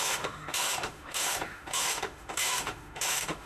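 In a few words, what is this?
ratchet wrench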